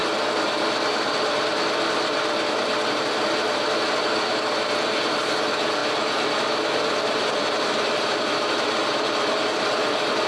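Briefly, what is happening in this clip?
Logan metal lathe running under power feed, turning down a 2-inch aluminum rod: a steady mechanical whir of motor and gears carrying several steady whining tones.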